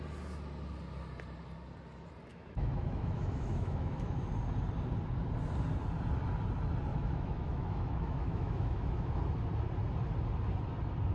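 A vehicle engine idling with a steady low hum; about three seconds in it switches abruptly to a much louder, steady low rumble of a vehicle under way.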